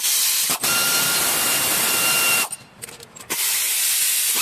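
Pneumatic air ratchet running on a bolt in two bursts: a loud hiss of exhausting air over a steady high whine from the air motor. The second burst starts about three and a half seconds in.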